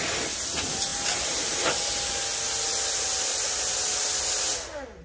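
Miller plasma cutter cutting aluminum plate: a loud, steady hiss of the arc and air jet that cuts off about five seconds in, with a tone sliding down as it dies away.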